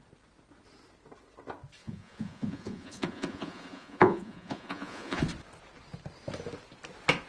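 Irregular clicks and knocks of tools and parts being handled during an engine oil change, with a louder knock about three and a half seconds in and another near the end.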